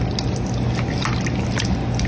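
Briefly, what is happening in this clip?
Kitchen tongs stirring thin slices of raw beef through a soy-based sauce in a slow cooker crock: faint wet sloshing with scattered light clicks.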